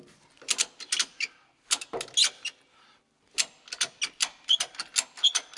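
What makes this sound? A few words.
hand tools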